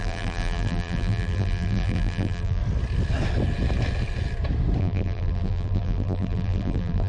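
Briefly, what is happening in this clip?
Wind rumbling over the microphone of a camera on a moving road bike, with tyre and drivetrain noise underneath. A brighter hiss rises and falls away several times.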